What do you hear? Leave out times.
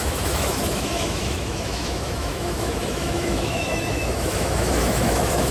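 Freight train of autorack cars rolling past.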